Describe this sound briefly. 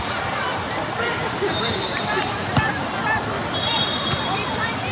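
Basketball game sounds in a large hall: a basketball bouncing on the hardwood court, short high squeaks of sneakers, and steady chatter of spectators and players.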